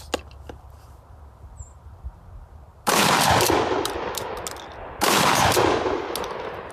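Two 12-gauge shots from a Mossberg 590S pump-action shotgun, a little over two seconds apart, with the pump worked in between. Each blast is followed by an echo that fades over about two seconds.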